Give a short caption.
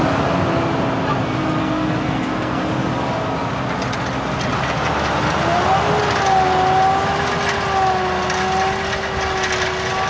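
Case IH Magnum 340 tractor's six-cylinder diesel engine running steadily under load while pulling a seed drill.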